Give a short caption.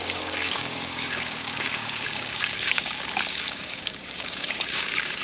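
Muddy water pouring and trickling steadily from a cut in a mud bank into a bamboo basket full of small fish.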